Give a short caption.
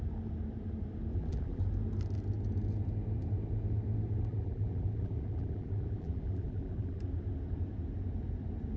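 Car engine and road noise heard from inside the cabin while driving slowly.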